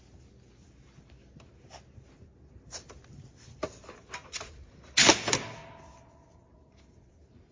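Light taps and scuffs of young puppies moving about on a play mat, then a loud clattering knock a little past halfway that rings on briefly as it fades.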